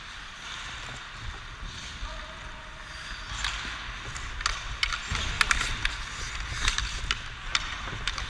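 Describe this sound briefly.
Hockey skates scraping and carving on the ice.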